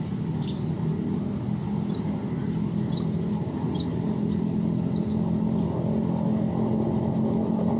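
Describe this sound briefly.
Steady low hum of a distant motor or traffic with a steady high-pitched whine above it, and a few short bird chirps scattered through.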